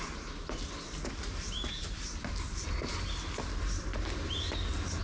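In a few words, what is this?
footsteps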